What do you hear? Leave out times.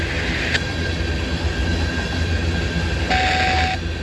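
Freight train of tank cars rolling past at close range: a steady rumble and clatter of steel wheels on the rails.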